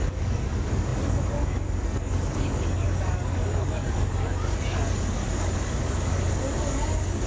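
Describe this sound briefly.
Steady low drone of a passenger ferry's engines heard on deck, with passengers' voices chattering over it.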